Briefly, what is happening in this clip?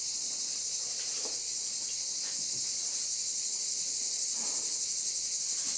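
A steady, high-pitched chorus of insects, droning without a break.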